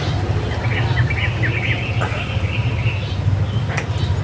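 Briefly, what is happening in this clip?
Small birds chirping now and then over a steady low hum.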